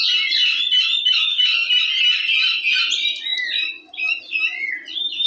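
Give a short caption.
A crowd of young chicks peeping all at once, a dense high chatter of overlapping calls.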